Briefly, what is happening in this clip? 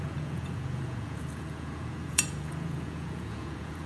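A small spoon mixing a macaroni salad in a glass bowl.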